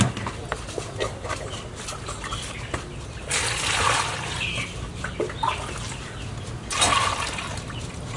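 Fish being scrubbed with salt by hand in metal bowls, with small scrapes and knocks against the metal. Water poured from a plastic basin splashes into a steel bowl twice, about halfway through and again near the end.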